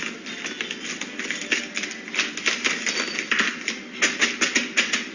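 Dry, crumbly food being crushed by hand inside a plastic zip-top bag: a crackling crunch with the plastic rustling. The crunches come sharper and more regular, about three a second, in the last couple of seconds.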